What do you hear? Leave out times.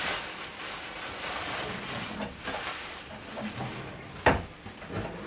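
Plastic carrier bags rustling as they are handled.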